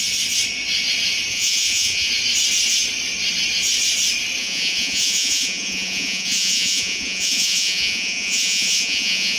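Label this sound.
turntable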